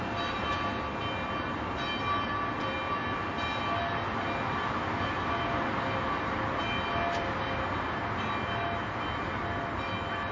Národní, Praha-Nové Město, Czechia - Noon bells from the Saint Voršila monastery on the Václav Havel square
The bell from the turret of the nearby monastery of Saint Voršila sounded today unusually clear, accompanied by a steady rumbling of a lonesome skater and sometimes intervened by deep humming of almost empty trams.